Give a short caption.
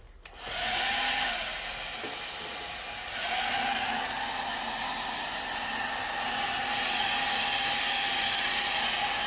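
Hair dryer blowing over a wet watercolour wash to dry it: a steady rush of air with a steady whine.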